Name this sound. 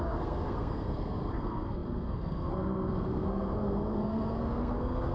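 car engine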